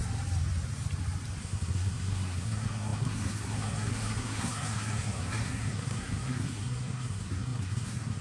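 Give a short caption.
Steady low hum of a running engine.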